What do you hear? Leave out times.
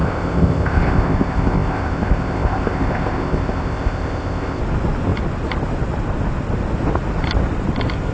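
Steady rush of wind and road noise from a car driving along a paved road, picked up by a camera mounted on its roof, with a few faint ticks scattered through it.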